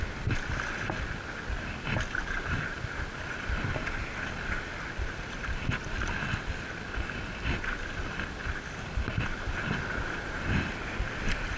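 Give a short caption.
Stand-up paddleboarding on the ocean, picked up by a chest-mounted GoPro: the paddle dipping and pulling through the water, with irregular splashes and water slapping against the board.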